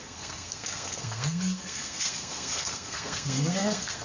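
Crinkling and rustling of a disposable diaper being handled and fastened onto a baby monkey. Two short, low-pitched vocal sounds, each rising in pitch, come about a second in and near the end.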